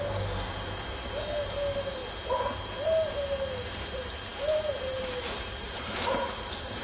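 A bird repeating low hooting coos, about four calls a second and a half apart, each rising briefly then falling away. A sharp click near the end.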